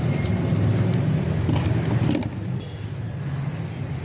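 Dry red dirt crumbling into a metal basin, with a couple of sharp crunches near the middle, over a steady low rumble.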